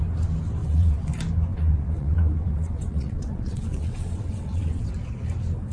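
Water from a small plastic watering bottle trickling and dripping onto a potted plant's soil, faint, with light clicks from the bottle.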